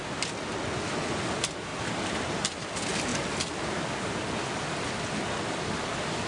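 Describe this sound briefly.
Wooden sticks whacking the top of a boulder.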